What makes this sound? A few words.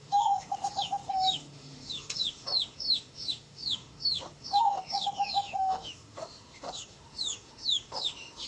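dove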